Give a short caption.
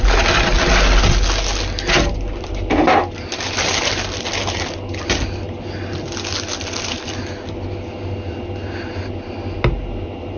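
Thin clear plastic bag crinkling and rustling in bursts as it is handled and pulled off a PVC figure, with scattered taps and knocks from the plastic tray and figure.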